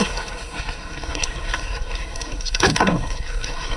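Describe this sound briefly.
Wind buffeting the microphone over water lapping around a small outrigger boat.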